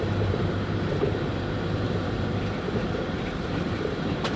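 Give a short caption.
Steady vehicle running noise.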